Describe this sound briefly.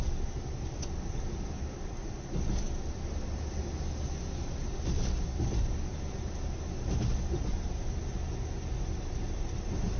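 Steady road and engine rumble of a moving car heard from inside the cabin, with occasional light bumps.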